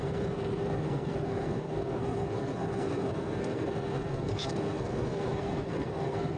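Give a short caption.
Steady road and engine drone heard inside a moving car's cabin.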